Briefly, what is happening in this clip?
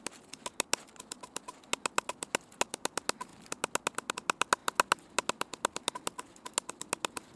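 Dry, year-old stinging nettle stems struck over and over with a wooden stick against a log, to crush the brittle stems and free the fibres.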